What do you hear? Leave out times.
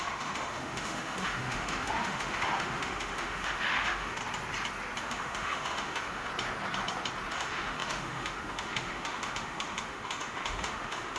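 3-metre-wide automatic fabric spreading machine running, its carriage travelling along the table: a steady mechanical whir and hum with a rapid, regular clicking throughout.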